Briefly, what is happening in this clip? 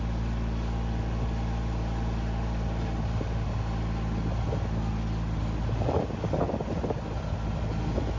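A vehicle's engine running steadily as it drives slowly.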